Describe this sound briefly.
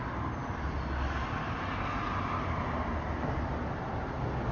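Distant jet engine noise of a Boeing 737 on landing approach.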